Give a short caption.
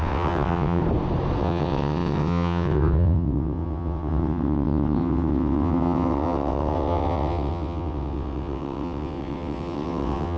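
Wind and road noise rush over the microphone while riding.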